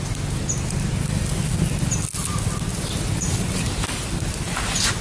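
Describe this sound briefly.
Small open wood fire crackling.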